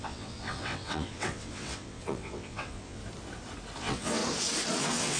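A chisel pares a wooden wing spar's chamfer with faint, scattered light scrapes and ticks. From about four seconds in, a sandpaper block is rubbed over the wood in rhythmic back-and-forth strokes that grow louder.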